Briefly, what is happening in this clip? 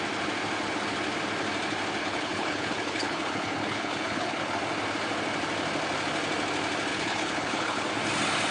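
An engine idling steadily.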